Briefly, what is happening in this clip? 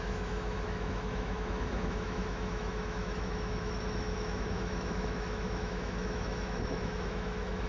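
Tigercat 1055 forwarder's diesel engine running steadily.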